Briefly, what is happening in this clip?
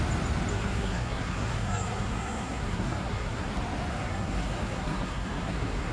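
Steady city road traffic.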